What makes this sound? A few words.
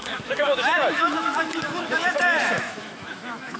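shouting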